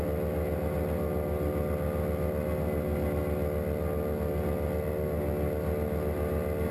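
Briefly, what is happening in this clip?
The engine and pusher propeller of an HM-1000 Balerit ultralight running on the ground, loud and steady.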